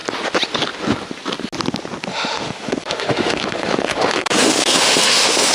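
Snow crunching and scraping in irregular crackling clicks. About four seconds in, this turns into a steady, louder hiss of a sled sliding over snow.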